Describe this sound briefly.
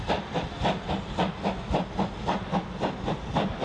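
Exhaust of the Caprotti-valve-gear BR Standard Class 5 4-6-0 steam locomotive No. 73129 working hard as it pulls away: a loud, crisp bark in an even rhythm. For the first part the rumble of the coaches rolling past sits under it.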